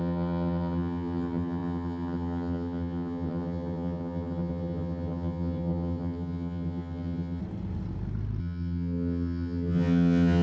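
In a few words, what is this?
supercar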